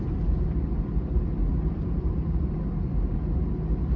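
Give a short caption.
Airbus A321-211 cabin during taxi.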